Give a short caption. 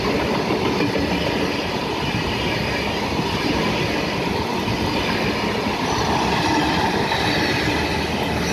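Diesel-hauled passenger train passing close by at speed.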